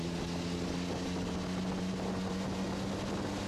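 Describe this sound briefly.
Small motorbike engine running while riding in traffic, with wind on the microphone.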